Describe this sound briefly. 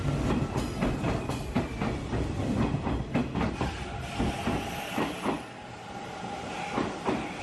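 A Hanshin 5500-series electric local train rolls in through station pointwork and passes close by. Its wheels clatter in irregular clicks over the rail joints and crossings above a steady running rumble.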